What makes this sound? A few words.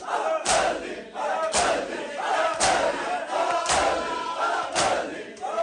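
crowd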